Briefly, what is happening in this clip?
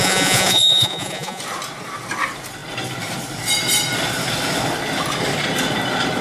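Vintage electric tram running along its rails, with a steady rumble and rattle of wheels and car body.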